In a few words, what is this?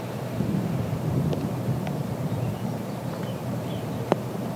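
golf shot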